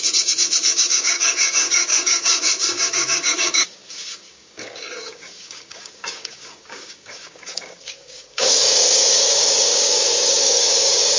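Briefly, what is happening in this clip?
Steel hand file rasping along a wooden shovel handle in quick repeated strokes.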